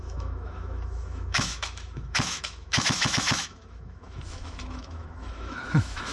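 Airsoft electric rifle firing: two single shots about a second apart, then a short full-auto burst of about seven rapid shots. A lighter knock comes near the end.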